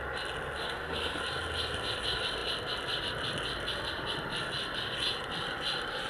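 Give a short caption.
Roundhouse Karen, a small gas-fired live-steam garden railway locomotive, running along the track: a steady hiss with a constant rattle and fast clicking of wheels and rolling stock on a rough ride.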